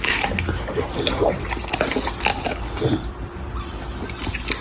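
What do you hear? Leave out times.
American Bully dog biting and crunching raw poultry with bone.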